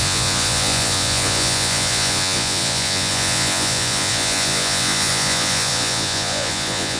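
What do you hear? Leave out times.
Large vertical band saw ripping a long squared timber beam: a steady high hiss of the blade cutting through the wood over the running machine.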